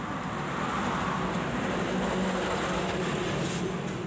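A honeybee colony buzzing in and around a box hive: a steady hum that swells through the middle and eases a little near the end.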